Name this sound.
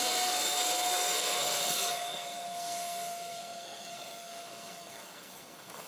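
ducted fan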